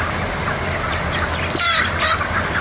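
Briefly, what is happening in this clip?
Dense chatter of a large flock of 33-day-old male broiler chickens over a steady low hum.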